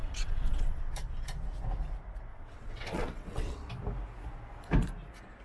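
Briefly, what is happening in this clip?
1969 Ford F250's engine turning over and running unevenly after a start attempt.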